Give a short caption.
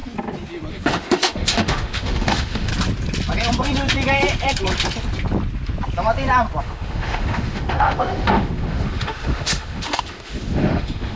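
Wind rumbling on the microphone in a small open boat at sea, with brief indistinct voices now and then.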